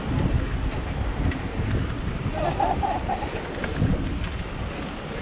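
Wind buffeting the microphone: a continuous gusty low rumble, with a short higher warbling sound about two and a half seconds in.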